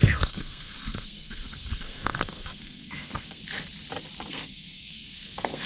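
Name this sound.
fish handling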